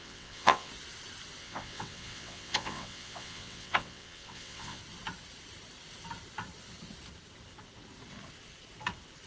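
A wooden spatula stirs and scrapes baby potatoes, onion and red pepper in a stainless steel frying pan, making irregular clicks and knocks against the pan over a low, steady sizzle.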